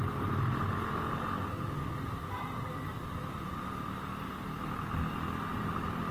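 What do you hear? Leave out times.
Street traffic heard from a moving vehicle.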